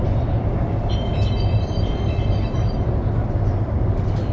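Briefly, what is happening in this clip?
Steady low rumble of a high-speed bullet train running, heard inside the passenger cabin.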